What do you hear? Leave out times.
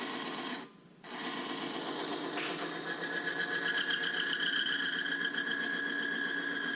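Electric motor of a lever-type oil friction tester running, with its test bearing rubbing under hand-applied lever load.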